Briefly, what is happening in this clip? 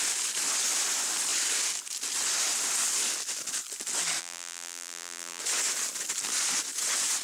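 Snowshoes crunching through crusty snow, step after step.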